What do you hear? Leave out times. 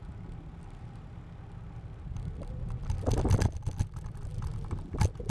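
Bicycle riding on city pavement, with wind rushing on the camera microphone and a steady low road rumble.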